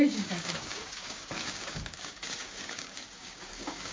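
Thin plastic shopping bags rustling and crinkling as hands rummage in them and pull out groceries, faint and irregular.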